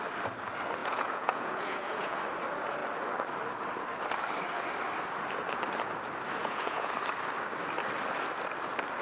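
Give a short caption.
Ice hockey skate blades scraping and carving the ice as the camera wearer skates, a steady hiss with a few sharp clicks.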